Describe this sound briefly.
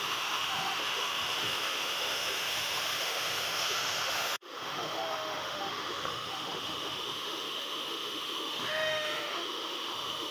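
Muddy floodwater rushing and churning over an earthen bank in a steady torrent.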